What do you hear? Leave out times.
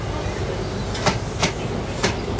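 Wheels of slowly rolling HST Mark 3 passenger coaches clicking over a rail joint. The clicks come in pairs, one per axle of each passing bogie, three pairs in all, over a steady low hum.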